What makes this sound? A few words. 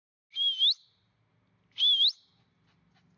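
whistle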